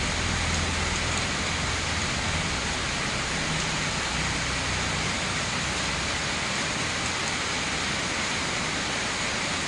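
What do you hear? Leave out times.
Heavy rain pouring steadily onto a paved courtyard and the surrounding leaves, a dense, even hiss.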